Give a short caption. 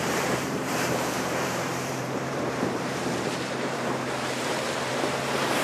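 Wind buffeting the microphone over choppy sea water slapping around an inflatable zodiac boat.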